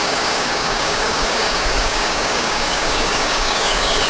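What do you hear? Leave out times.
Outdoor ambience with many small birds chirping, dense at times, over a steady noise floor.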